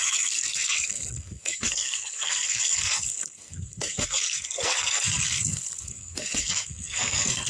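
Wooden poles plunged repeatedly into the sea from an outrigger boat, a splash every second or two, with a few sharp wooden knocks. This is the pole-pounding used to scare fish toward a set gill net.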